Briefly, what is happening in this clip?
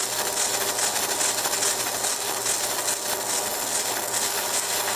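Fiber laser engraving deep into a metal buckle: a steady hissing crackle as the beam ablates the metal, over a low steady hum, the texture shifting a few times as the beam's pass changes.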